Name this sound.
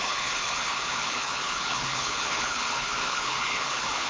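hair dryer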